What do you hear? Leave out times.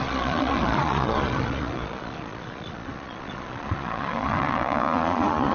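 Wind rushing over the microphone of a moving e-bike in a sandstorm, mixed with passing car traffic.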